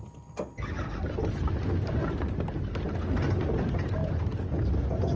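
Split firewood sliding off a tipped dump-trailer bed and clattering onto a pile of firewood: a steady jumble of many hollow wooden knocks that starts about half a second in.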